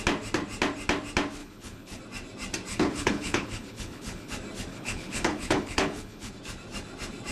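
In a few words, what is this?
power hammer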